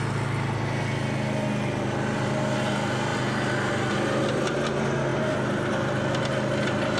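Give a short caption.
Craftsman Z6000 zero-turn riding mower's 22-horsepower engine running steadily as the mower drives across the lawn.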